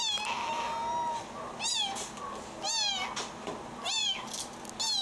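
A very young kitten, too young to be away from its mother, crying for her: five short, high-pitched meows about a second apart, each falling in pitch.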